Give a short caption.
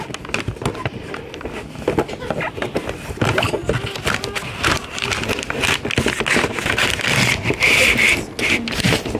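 Paper rustling and crinkling, with many small clicks and taps, as a roll of drawing paper is pulled through a plastic art desk.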